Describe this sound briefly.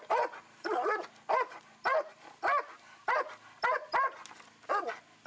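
Female Dobermann barking at the helper in protection training.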